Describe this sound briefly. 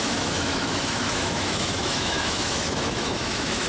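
Double-stack intermodal freight train cars rolling past at steady speed: continuous noise of steel wheels on rail, with faint high wheel squeal at times.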